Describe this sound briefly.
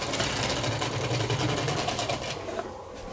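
HO scale model train running past on the track, its small electric motor and wheels whirring with a fine rapid ticking.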